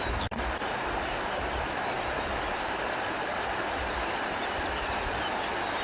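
Steady rushing of flowing water from a stream or river, with a brief click and dropout just under half a second in.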